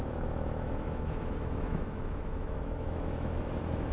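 Steady low rumble of a Benelli VLX 150 motorcycle being ridden, its single-cylinder engine running evenly under wind noise at the rider's position.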